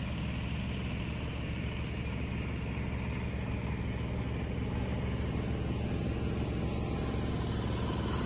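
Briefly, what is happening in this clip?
Mini excavator's diesel engine running steadily.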